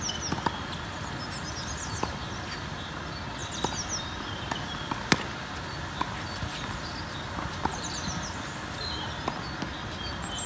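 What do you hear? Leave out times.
Tennis balls being struck by rackets and bouncing on the court.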